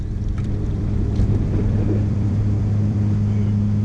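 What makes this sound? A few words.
outboard motor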